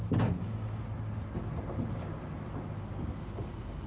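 A single sharp knock on the livestock trailer about half a second in, over the steady low hum of the idling cattle truck's engine.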